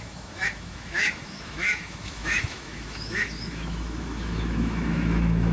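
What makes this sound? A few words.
duck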